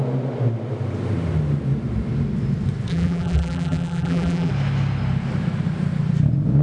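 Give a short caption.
Sports-car engine accelerating hard.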